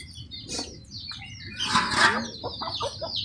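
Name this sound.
pouring water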